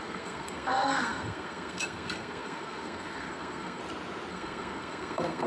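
Table eating sounds over a steady room hiss: a short vocal sound a little over half a second in, two light clicks of a metal spoon against a bowl, and two knocks close together near the end.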